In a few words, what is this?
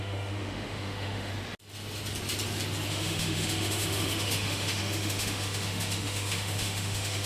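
hammer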